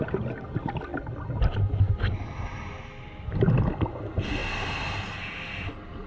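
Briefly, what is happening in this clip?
A scuba diver breathing through a regulator underwater.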